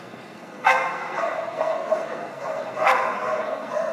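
Dog barking excitedly: a sudden loud bark about a second in, continued barking after it, and another loud bark about three seconds in.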